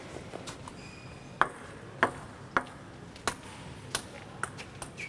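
Table tennis ball bouncing, about six sharp clicks roughly two-thirds of a second apart, while the hall is otherwise quiet.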